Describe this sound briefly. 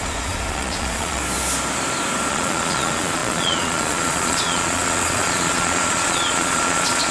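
Transit buses running at a station stop: engines running, with several sharp hisses of air brakes.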